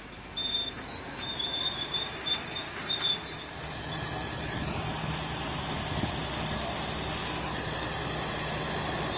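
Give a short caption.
Caterpillar D9G crawler dozer working, its turbocharged six-cylinder diesel running steadily under load.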